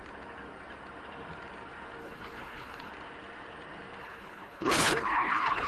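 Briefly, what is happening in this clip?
Steady road noise inside a moving car.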